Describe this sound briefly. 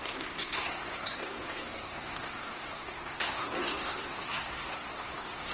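Batter-coated chicken pakodi pieces sizzling as they deep-fry in hot oil.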